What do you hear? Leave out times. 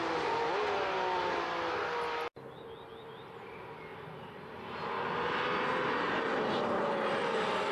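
The Mercedes-AMG One's turbocharged 1.6-litre V6 is running hard on a race track, in several passes cut together.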